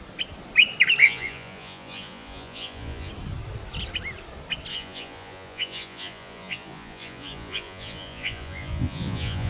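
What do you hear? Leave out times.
Birds chirping.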